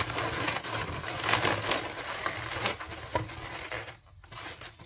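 Latex modelling balloons rubbing and scraping against each other as a 260 balloon is pushed down through the loops of a balloon figure, a busy run of rubbing that dies away about four seconds in.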